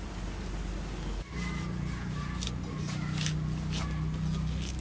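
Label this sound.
goat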